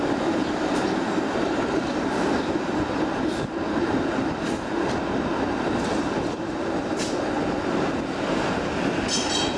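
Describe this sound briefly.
TTC streetcar running along Dundas Street West, heard from inside the car: a steady rumble and rattle with occasional clicks of the wheels over the track.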